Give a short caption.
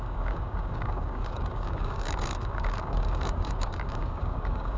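Car driving on a loose gravel road, heard from inside the cabin: a steady low rumble of tyres on gravel.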